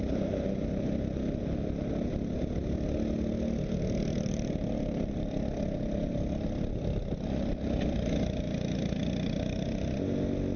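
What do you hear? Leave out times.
Racing kart engine at race speed.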